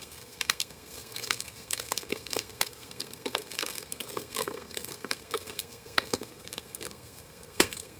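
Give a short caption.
Blocks of gym chalk snapped and crushed by hand: a dense run of crisp, irregular crunches and cracks.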